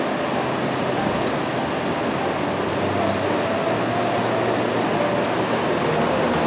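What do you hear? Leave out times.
Floodwater of the swollen Finley River rushing over a weir into churning rapids.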